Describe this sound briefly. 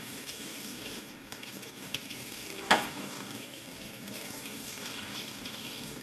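Kitchen tap running steadily into a stainless steel sink while small baby bottle parts are rinsed and scrubbed under the stream.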